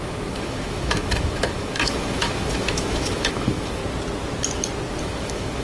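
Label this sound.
brackets and screws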